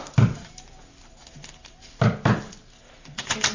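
Deck of tarot cards being shuffled and slapped down on a table: a handful of sharp card snaps and taps, grouped at the start, about halfway through and near the end.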